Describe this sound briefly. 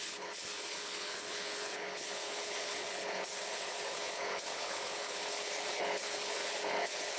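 Compressed-air paint spray gun atomising Bordeaux mixture (copper sulphate with lime).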